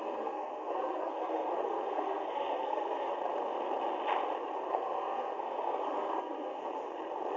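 Demolition derby car's engine running under way, a harsh, thin din through a small onboard camera mic, with one sharp bang a little past halfway as it collides with another car.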